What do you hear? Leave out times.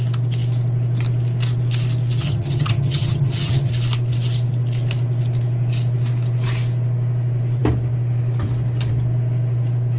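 A steady low hum runs under a boiling pot of chicken adobo.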